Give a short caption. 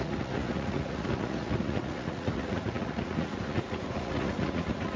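Honda Gold Wing GL1800's flat-six engine running steadily at cruising speed, mixed with wind rush on the microphone.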